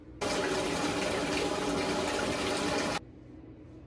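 Water running hard from a bathtub tap into the tub, starting suddenly and cut off after about three seconds.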